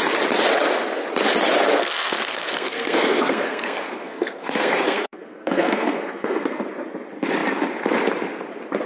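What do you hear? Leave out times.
Fireworks going off: many overlapping bangs and crackles in quick succession.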